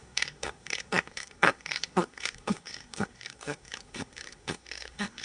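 Scissors snipping through paper, a steady run of short cuts at about four a second.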